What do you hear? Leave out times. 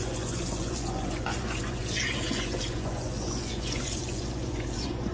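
Water running steadily from a salon shampoo-bowl spray hose over long wet hair and into the bowl, with small splashes and drips as hands work through the hair, rinsing out a hair relaxer.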